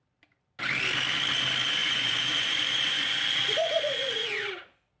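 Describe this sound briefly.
Electric mini food chopper running, chopping brinjal pieces.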